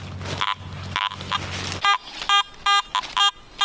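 Garrett AT Gold metal detector sounding short, repeated beeps as the coil is swept back and forth over a buried target. There are a couple of beeps early on, then a steady run of about two or three a second from halfway through: a solid, repeatable signal with a low target number.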